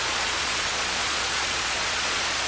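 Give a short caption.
Steady, unchanging rushing hiss with a faint low hum beneath it.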